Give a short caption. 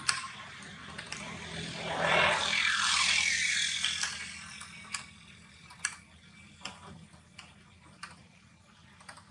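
A macaque chewing and crunching corn, heard as scattered sharp clicks and crunches.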